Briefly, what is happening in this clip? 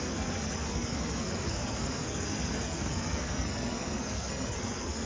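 The Manjira River in flood, its turbulent water rushing steadily over rapids.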